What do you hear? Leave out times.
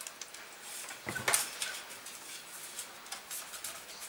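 Scattered clicks, taps and light knocks from handling a roll of tubeless rim tape while laying it into the bed of a bicycle rim held in a truing stand.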